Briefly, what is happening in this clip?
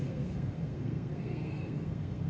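Steady low engine hum of background traffic.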